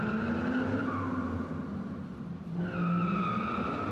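Taped-up paper mailer package being torn open by hand, the packing tape peeling off with a long squealing screech in two pulls, the second starting about three seconds in.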